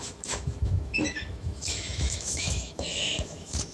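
Phone handling noise: fingers rubbing and tapping over the phone's microphone, a scatter of soft clicks and rustles.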